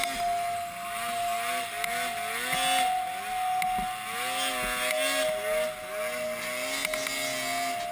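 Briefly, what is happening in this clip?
Polaris RMK 700 two-stroke snowmobile engine revving up and down again and again as it is ridden through snow, heard from the rider's helmet, with a steady high whine underneath.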